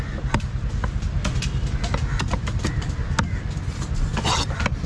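A large fish-cutting knife chopping and knocking on a wooden log block as fish is cut into steaks: sharp, irregular knocks, one or two a second, over a steady low background rumble.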